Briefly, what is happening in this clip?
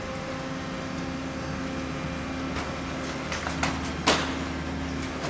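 Tracked demolition excavator's engine running steadily while its bucket tears into a building.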